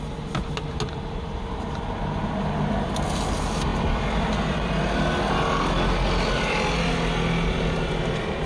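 A few sharp clicks, then the noise of a passing car swelling and fading.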